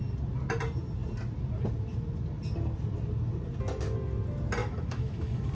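Restaurant kitchen at work: metal pans, utensils and steel food containers clinking and clattering several times over a steady low hum.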